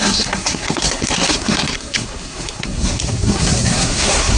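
Footsteps crunching through snow, a few uneven crunches a second, with wind rumbling on the microphone.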